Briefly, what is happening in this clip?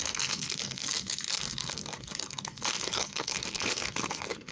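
A trading-card pack's foil wrapper being torn open and crinkled by hand.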